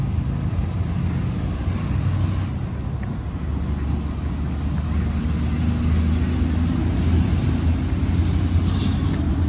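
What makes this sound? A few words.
car engine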